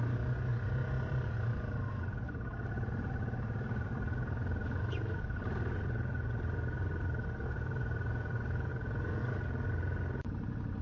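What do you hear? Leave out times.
Dual-sport motorcycle engine running at low trail speed, steady and close.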